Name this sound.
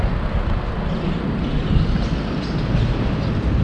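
wind noise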